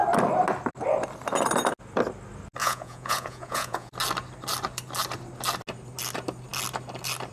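Irregular sharp clicks and clacks of hard parts being handled and fitted, about one or two a second, after a loud rustling knock at the start. A faint steady low hum comes in about two and a half seconds in.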